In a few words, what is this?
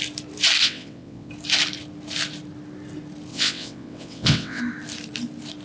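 coriander leaves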